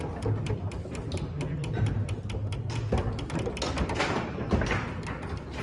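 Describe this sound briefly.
Table football in play: the ball struck by the plastic figures and the rods knocking, a rapid, irregular run of sharp clicks and knocks.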